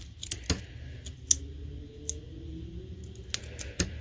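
Light, irregular clicks and taps of metal tweezers and paper as small foam adhesive dimensionals are picked off their backing sheet. There are a dozen or so sharp clicks, scattered unevenly.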